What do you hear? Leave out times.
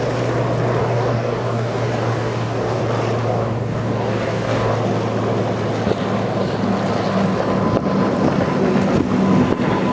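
Outboard motors of center-console boats running at speed past the shore, one boat after another: a steady engine drone over hull spray and wind on the microphone. The engine note jumps to a new pitch a few times as a different boat takes over, from a single Mercury 115 outboard to twin Yamaha 350s.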